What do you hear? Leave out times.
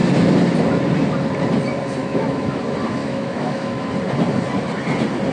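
Inside a JR 115-series electric multiple unit running along the line: a steady rumble of wheels on rails and running gear.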